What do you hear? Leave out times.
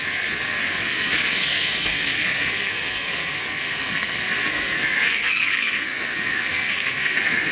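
Steady rushing wind noise on a motorcycle rider's helmet camera while riding through traffic, with the bike and surrounding vehicles under it.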